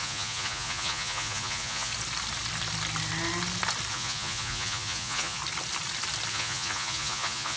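Kunafa-wrapped shrimps shallow-frying in oil in a pan over low heat: a steady sizzle with fine crackling.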